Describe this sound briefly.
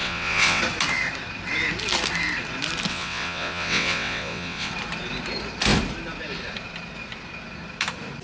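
Plastic snack packets and paper banknotes being handled at a shop counter: scattered crinkles and clicks.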